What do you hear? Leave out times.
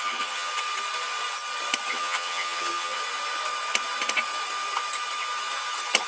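A faint steady high-pitched whine, with a few light, sharp clicks scattered through as metal tweezers place small gold star pieces on resin-filled keychain molds.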